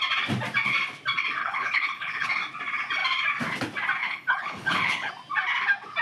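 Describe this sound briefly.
A flock of domestic turkeys calling, many short overlapping calls running together into a continuous chatter.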